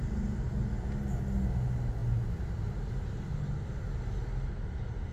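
2005 Hyundai Sonata's 2.4-litre four-cylinder petrol engine idling, heard from inside the cabin as a low rumble. The engine has a dead misfire on cylinder four, which is getting no spark.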